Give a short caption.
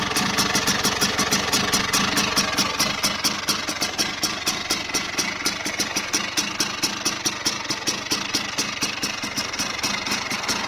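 Vespa 90 two-stroke single with a Polini 133 cylinder kit and Polini Banana expansion exhaust, running on its first start after the build.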